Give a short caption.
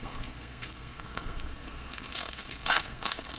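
Foil wrapper of a 2021 Panini Certified Football card pack being torn open and crinkled by hand.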